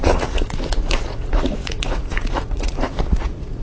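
Fresh lettuce being chewed with crisp crunching and a leaf torn by hand: many quick crackly snaps that ease for a moment near the end.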